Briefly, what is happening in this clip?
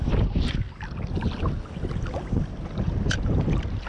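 Choppy sea water sloshing and splashing around a wader standing chest-deep, with wind buffeting the microphone.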